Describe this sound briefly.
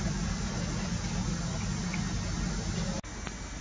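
Underfloor diesel engines of a CrossCountry Voyager diesel multiple unit running as it moves through the station throat, a steady deep rumble.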